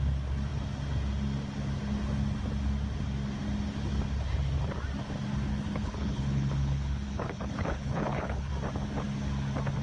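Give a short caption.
High-speed passenger ferry's engines running at cruising speed, a steady low drone over the rushing noise of the wake and wind.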